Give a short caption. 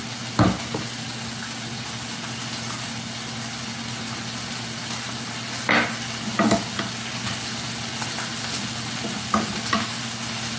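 Garlic and broccolini sizzling steadily in a frying pan.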